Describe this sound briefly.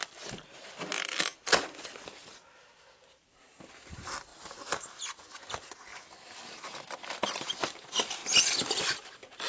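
Foam insulation being pulled and peeled off a heat pump's coaxial heat exchanger and refrigerant lines by hand: irregular scraping, rubbing and crackling.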